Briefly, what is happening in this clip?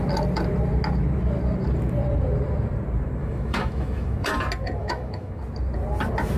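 Scattered sharp metal clicks and knocks as tools and parts are handled around the accessory belt and tensioner, over a steady low hum.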